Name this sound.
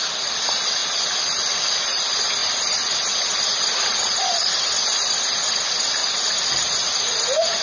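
owl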